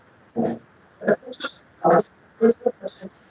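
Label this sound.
voice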